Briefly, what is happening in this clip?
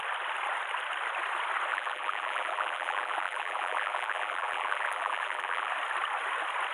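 A mountain stream running steadily over rocks, mixed with rain falling on the water's surface.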